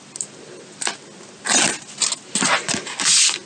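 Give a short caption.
Release liner being peeled off double-sided tape on the back of a cardstock panel: a scatter of short, irregular rasping peels and paper rustles.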